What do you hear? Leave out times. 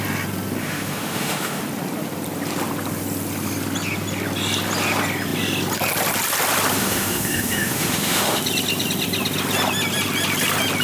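Calm seawater lapping at the shore in a few short, soft washes, over a steady low engine hum, with brief series of high bird chirps now and then.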